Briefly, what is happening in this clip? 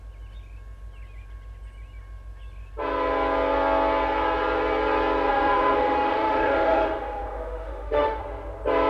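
Diesel locomotive air horn on an approaching freight train, a many-toned chord sounded as long, long, short, long: the standard warning for a grade crossing. Between the blasts a faint low rumble of the still-distant train carries on.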